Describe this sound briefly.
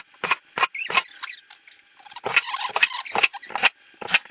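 Cordless drill driving screws into pine pallet slats.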